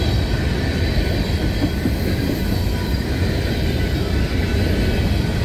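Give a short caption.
Empty steel coal hopper cars of a freight train rolling past: a steady rumble of wheels clattering over the rail joints, with a faint high wheel squeal at times.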